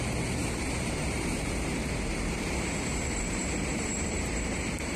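Steady hiss of heavy rain falling, with a faint high whine coming in about halfway and one sharp click near the end.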